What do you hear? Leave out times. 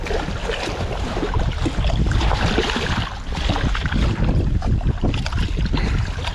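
Wind buffeting the microphone and small waves washing against shoreline rocks, with scattered short splashes and knocks throughout.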